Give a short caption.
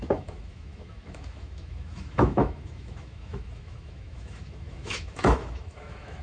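Hardwood being split by hand with a splitting maul or axe: a series of sharp, irregularly spaced knocks, about six in all.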